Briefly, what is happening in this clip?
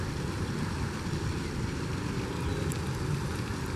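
Wind buffeting the camera's microphone.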